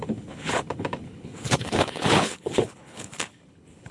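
Handling noise from a spinning rod and reel and clothing: an irregular run of clicks, scrapes and rustles, loudest about two seconds in.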